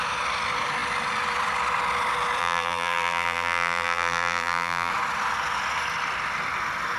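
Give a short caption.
HO scale ES44AC model locomotive's sound decoder playing a GE diesel engine running steadily, heard through the model's small onboard speaker, so it sounds thin with little bass.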